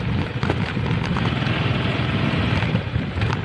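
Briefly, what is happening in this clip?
Small motorcycle engine running as it rides over a rough dirt and gravel track, with wind on the microphone and a few knocks from the bumps.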